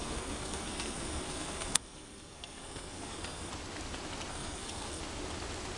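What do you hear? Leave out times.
Steady, rain-like hiss of outdoor background noise with scattered faint ticks.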